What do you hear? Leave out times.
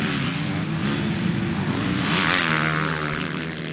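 Motocross bike engines racing past, revving hard with the pitch climbing and dropping over and over, several bikes overlapping.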